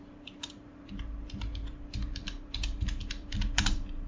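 Computer keyboard typing: a quick, irregular run of keystrokes as a word is entered, with the loudest strikes near the end.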